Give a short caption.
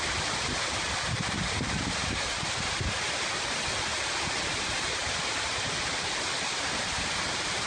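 Water falling in thin sheets over the edges of a fountain's stone walls into the pool below: a steady rushing splash.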